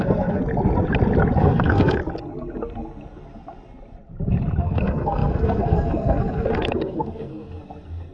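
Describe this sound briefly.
Scuba regulator breathing heard underwater.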